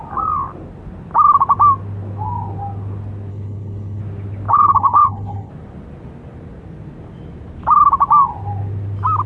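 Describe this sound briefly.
Zebra doves (perkutut) calling.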